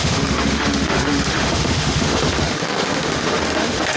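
Racing engine running loud at high revs, with a rapid, rough run of exhaust pulses; the deep engine note eases off about two and a half seconds in. Wind buffets the microphone.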